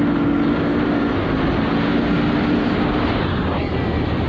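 Can-Am Outlander ATV engine running as the quad rides along a paved lane, with a steady engine note over rushing wind and tyre noise.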